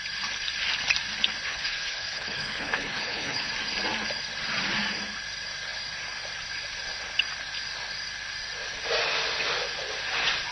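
Steady hiss with a faint high whine from a waterhole webcam's microphone, broken by a few soft clicks and two short noisy swells, about halfway and near the end.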